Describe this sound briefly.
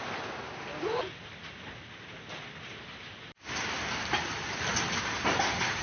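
Hailstorm with heavy rain pelting a lawn.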